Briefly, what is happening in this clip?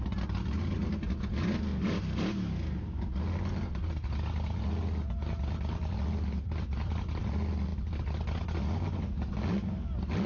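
Supercharged LS V8 in a burnout truck running loudly and steadily at idle with an uneven, choppy beat.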